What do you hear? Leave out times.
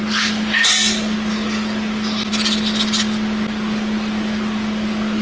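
Metal clanks and clicks of a steel locking clamp being handled and set on square steel tubing.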